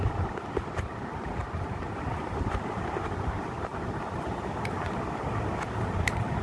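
Steady low rumble and hiss of background noise, with a few faint clicks scattered through it.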